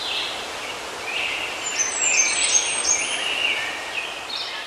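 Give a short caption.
Birds chirping and calling over a faint outdoor hiss that fades in and out.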